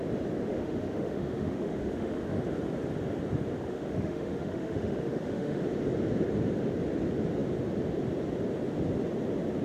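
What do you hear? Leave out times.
Steady rushing noise of wind on the microphone mixed with surf washing on the shore.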